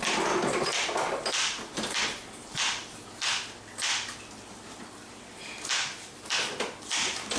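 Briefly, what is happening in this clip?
Kitchen knife chopping onion on a plastic cutting board.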